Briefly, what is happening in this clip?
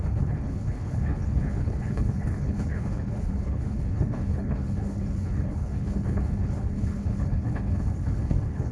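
Steady low rumble of a container ship under way, its engine and hull vibration carrying a constant hum.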